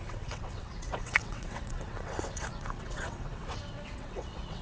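Close-up chewing and eating of charred grilled chicken: irregular wet mouth clicks and small crunches, over a low steady rumble.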